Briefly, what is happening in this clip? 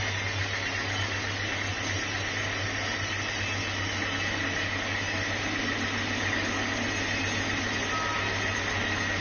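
Sawmill machinery running steadily: a constant engine-driven drone with a high whine.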